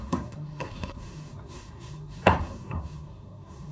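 Spatula stirring milk in a metal pot, scraping and knocking against the pan: a few light clicks, then two louder knocks about two and a half and three seconds in.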